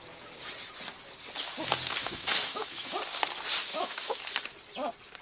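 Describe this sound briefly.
Handfuls of dry unhusked rice scooped up and let fall onto a plastic tarp, a dry rustling hiss of pouring grain.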